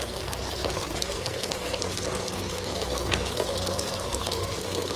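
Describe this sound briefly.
Water trickling and splashing steadily from the tiered spouts of a Henri Studio Aspire cast stone fountain into its basin.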